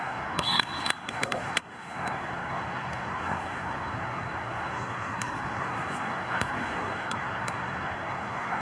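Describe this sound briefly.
Open-air ambience of a playing field: a steady hiss with indistinct voices of players.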